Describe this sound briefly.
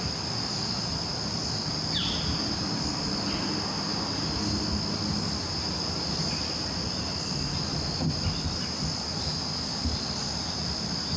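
Steady, high-pitched chorus of crickets and other insects.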